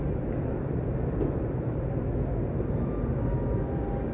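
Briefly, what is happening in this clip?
Passenger train rolling past a station platform: a steady low rumble of coaches and wheels.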